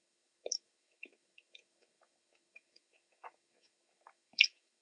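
Close-miked chewing of a burger: faint scattered wet mouth clicks, with two louder sharp sounds, one under a second in and one near the end.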